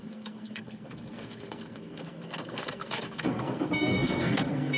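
Car keys jangling and clicking as the key goes into the ignition of a 2009 Ford Mustang. About three and a half seconds in, a low steady hum comes up. From about four seconds the car's warning chime starts, ringing in repeated pulses.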